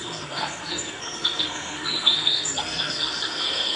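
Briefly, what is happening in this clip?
Small bird chirping.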